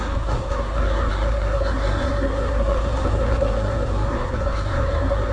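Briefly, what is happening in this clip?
Adventure motorcycle's engine running at a steady, even speed while the bike rides slowly off across rough grass, heard from the rider's own bike.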